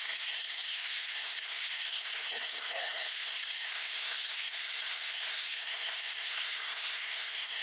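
Chicken breasts frying in oil in a pan: a steady, loud sizzle, the oil running hot enough to be sizzling a fair amount.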